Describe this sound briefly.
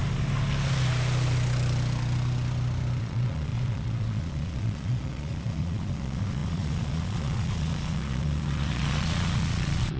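Side-by-side UTV engine running while driving on a trail, its note rising and falling with the throttle.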